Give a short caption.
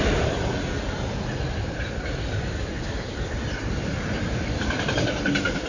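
A train approaches.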